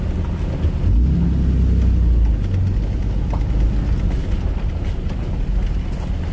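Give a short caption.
Dodge Ram pickup heard from inside the cab as it drives slowly.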